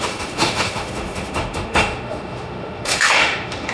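A small spoon digging and scraping clumpy coconut sugar out of a jar: a series of short scrapes and knocks, the loudest about three seconds in.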